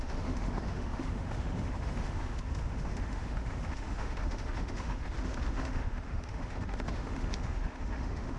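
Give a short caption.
Mountain bike riding over a gravel and dirt trail: tyres crunching and rolling over loose stones.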